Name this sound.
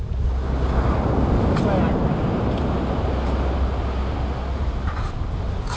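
surf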